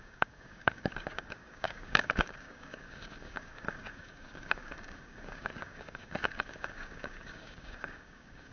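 Mountain bike rattling and clattering over a bumpy dirt trail: irregular sharp clicks and knocks as the bike and its handlebar-mounted camera jolt over ruts, most of them in the first few seconds, over a steady high buzz.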